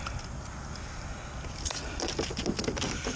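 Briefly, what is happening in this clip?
Steady low rumble of wind and water around a plastic kayak.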